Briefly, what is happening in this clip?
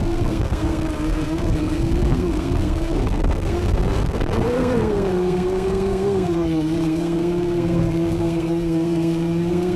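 Drone's electric motors and propellers running with a steady hum over a hiss of rushing air, heard close up from the drone's own camera.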